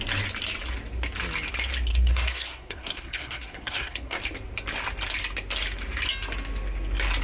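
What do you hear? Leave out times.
Green mussel shells clattering against each other and a stainless steel pan as they are stirred with a wooden spatula: a dense run of clicks and clinks.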